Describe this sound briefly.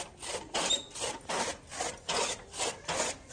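A hand-turned toka (chaff cutter).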